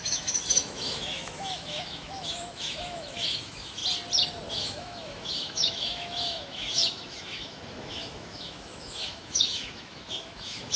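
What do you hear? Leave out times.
Small birds chirping and calling in the background, a steady scatter of short high chirps.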